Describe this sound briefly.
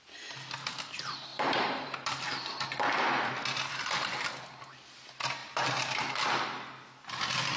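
Plastic toys being handled and moved around on a hard tabletop.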